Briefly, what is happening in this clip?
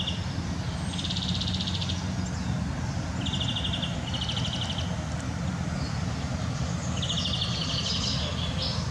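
Songbirds singing.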